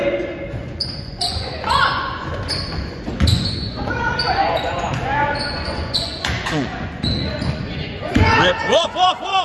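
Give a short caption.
A basketball bouncing on a hardwood gym floor during game play, with voices calling out on and around the court.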